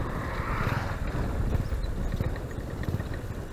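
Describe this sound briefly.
Motorcycle riding along an open road: the engine running under a heavy low rumble of wind and road noise.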